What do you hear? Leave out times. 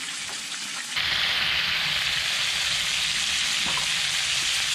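Pieces of rockfish sizzling in oil in a frying pan.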